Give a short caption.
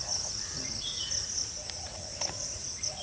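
Steady high trilling of crickets.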